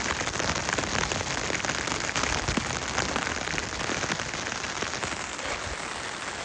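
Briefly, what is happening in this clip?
Steady rain falling, a dense, even hiss of drops throughout.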